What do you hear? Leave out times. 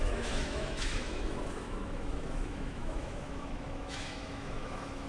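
Road vehicle running close by in street traffic: a steady low engine rumble and hum.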